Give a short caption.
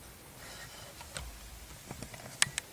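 Handling noise: a few scattered light plastic clicks and knocks as a built Lego model and its box are moved about on a Lego baseplate.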